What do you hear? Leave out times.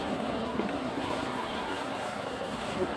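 6 HP Tohatsu outboard motor running steadily, pushing a small skiff through choppy water.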